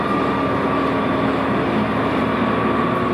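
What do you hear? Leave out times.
SNCF CC 6500 electric locomotive moving off and running away along the track, its steady whine slowly falling in pitch over rail rumble.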